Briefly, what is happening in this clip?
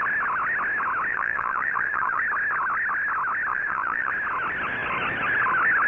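Shortwave Radiogram MFSK picture transmission on 15770 kHz, heard through an Icom IC-R8600 in AM mode. It is a rapid, regular warbling data tone around one and a half kilohertz over band hiss: the signal Fldigi decodes into an image line by line.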